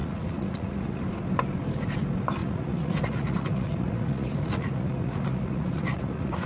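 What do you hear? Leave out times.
Chef's knife slicing raw chicken breast into strips on a wooden cutting board: soft scrapes and light taps of the blade on the board.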